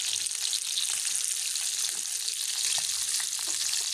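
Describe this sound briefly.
Whole small cá chốt catfish frying in hot oil in a pan, a steady sizzle for crisp frying. A few scattered clicks and pops sound over it, with a faint steady hum underneath.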